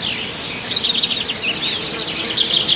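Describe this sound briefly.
Songbirds singing with repeated chirps and fast trills, over a faint low steady buzz of insects.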